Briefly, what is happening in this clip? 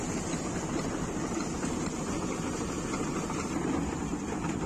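Farm machinery at work in the wheat harvest: the diesel engines of a tractor-mounted combine harvester and tractor running steadily under load, with grain unloading from the combine's auger.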